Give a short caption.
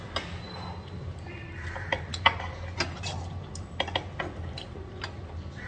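Knives and forks clinking and tapping on plates during a meal: a scattering of short, irregular clinks.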